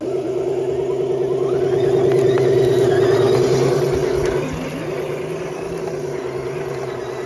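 Electric RC crawler's motor and drivetrain whining steadily as the truck drives over dirt. It grows louder toward the middle and drops back a little after about four and a half seconds.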